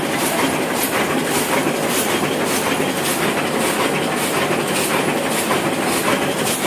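Old Hashimoto sheetfed offset printing press running, a steady mechanical clatter with a regular click about twice a second.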